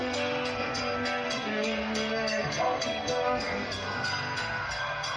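Railroad grade-crossing warning bell ringing rapidly, about three strikes a second, over the steady hum of a Metra commuter train at the crossing.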